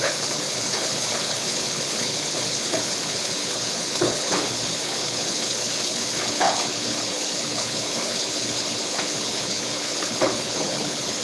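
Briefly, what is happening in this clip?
Diced ham frying in butter and garlic in a nonstick pan, a steady sizzle, with a wooden spatula knocking against the pan a few times at irregular intervals as it is stirred.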